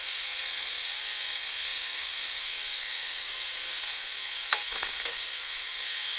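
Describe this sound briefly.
High-speed dental air-turbine handpiece with a chamfer bur, running with its water spray while cutting a crown preparation. It gives a steady high hiss, with a faint high whine that dips and rises in pitch now and then.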